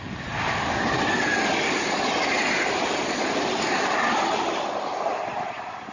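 Stadler FLIRT electric multiple-unit commuter train passing close by: a rush of wheel and rail noise that swells about half a second in, peaks near four seconds, and fades as the train moves away.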